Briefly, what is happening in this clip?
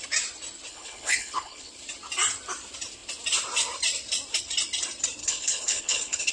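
Rapid, high-pitched ticking chatter of small animal calls, with a few louder calls standing out.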